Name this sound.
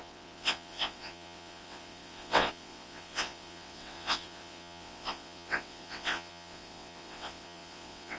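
plastic tub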